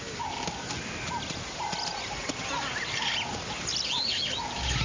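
Birds calling in the bush: a short call repeated about twice a second, with some higher chirping. Near the end a lioness begins a low growl at her cub.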